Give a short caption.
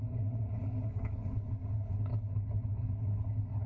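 Race truck's engine running steadily at speed, heard from inside the roll-caged cab: a loud, unbroken drone.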